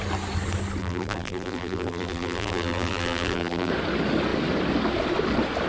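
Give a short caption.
Kayak under way on calm water: a steady rush of water along the hull and wind on the microphone, with a low hum coming and going.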